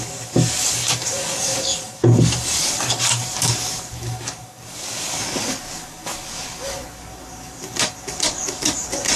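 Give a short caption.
Sharp clicks from the signal relays and push buttons of a DIY hi-fi input/output selector, each switch setting off a quick cluster of clicks as its Takamisawa relays change over.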